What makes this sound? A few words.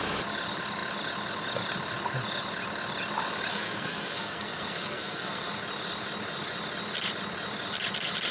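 vehicle engine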